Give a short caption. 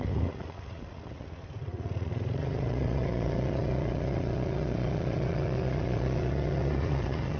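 Polaris Sportsman 570 ATV's single-cylinder engine running under way, its pitch rising and falling with the throttle.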